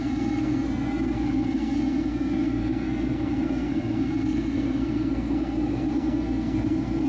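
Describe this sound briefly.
Steady roar of a Boeing 767-300ER's jet engines and airflow heard inside the cabin during the climb after takeoff. A few faint, steady whining tones sit above the roar.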